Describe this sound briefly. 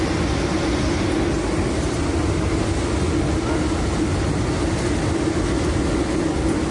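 Steady, loud drone of a C-130 Hercules's four turboprop engines, heard inside the cargo hold with the paratroop door open. One strong steady tone runs through a rushing noise of air and engines.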